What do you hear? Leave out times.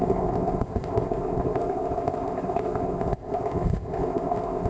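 Underwater sound picked up by a camera submerged on a reef: a steady drone in several fixed pitches over a low watery rumble, broken by a few brief dropouts and clicks.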